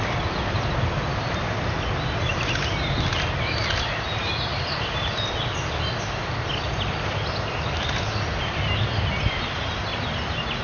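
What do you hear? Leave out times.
Steady outdoor ambience: a constant low rumble and hiss, with birds chirping now and then.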